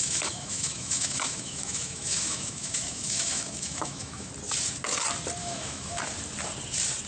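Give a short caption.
Hands crushing and crumbling dry, powdery gray molded chunks: irregular crisp crunches and crackles, with the rustle of loose grit falling into a plastic bucket of powder.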